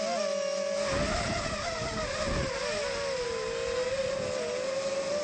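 FPV quadcopter's Sunnysky 2300 kV brushless motors on 3S, turning 5x3x3 three-blade props, whining steadily. Between about one and three seconds in the pitch wavers with throttle changes and a low rush of wind noise comes in.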